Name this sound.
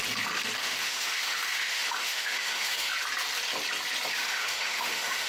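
frying food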